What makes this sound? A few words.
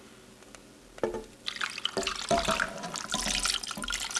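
pouring liquid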